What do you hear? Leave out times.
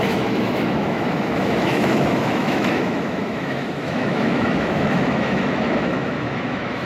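R32 subway train pulling out of the station past the platform: a loud, steady rumble of motors and steel wheels on rail, with scattered sharp clicks from the wheels crossing rail joints.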